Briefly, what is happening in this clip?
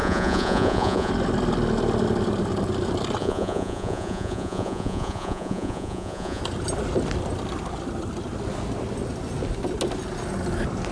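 Boat's outboard motor running steadily at low speed, with a few light clicks over it.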